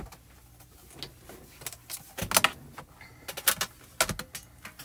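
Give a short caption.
Art supplies being handled on a craft desk.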